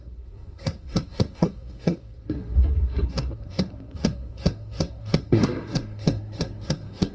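Airsoft gunfire: a steady string of sharp, dry cracks at about four a second, with no let-up.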